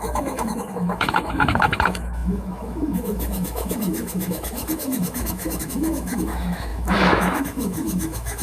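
Felt-tip marker scratching on paper as a drawing is coloured in, with a cluster of quick clicks about a second in and a short rustle near the end.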